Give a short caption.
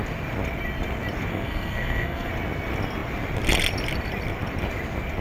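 Steady low rumble of wind and tyre noise from a moving bicycle, picked up by a small bike-mounted action camera.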